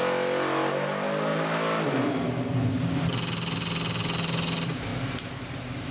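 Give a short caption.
Ford 351 Windsor-based 408 cubic-inch stroker V8 on an engine dyno, idling.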